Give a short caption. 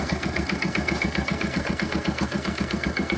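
Honda Motra CT50's small single-cylinder four-stroke engine running steadily at raised revs.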